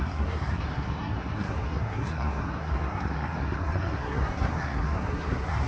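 Steady low rumble with a fainter hiss above it: outdoor city ambience.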